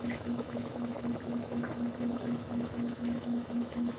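Chicken adobo simmering in its sauce in a metal pot, bubbling with a dense crackle of small pops. Underneath runs a low hum that pulses about three times a second.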